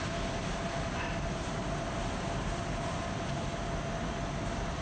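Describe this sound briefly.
Supermarket ambience.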